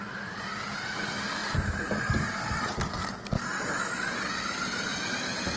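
Small electric motor of a toy RC buggy whining as it drives, its pitch rising and falling with speed. A few knocks and thumps come between about one and a half and three seconds in.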